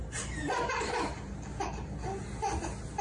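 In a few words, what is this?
child laughter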